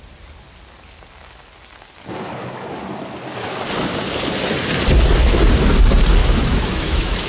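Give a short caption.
Rain and thunderstorm: a faint hiss.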